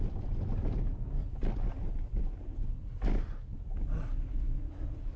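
Wind rushing over the microphone with the rumble and rattle of a mountain bike rolling fast over a wooden berm and onto a dirt trail, with a few sharp knocks about two, three and four seconds in.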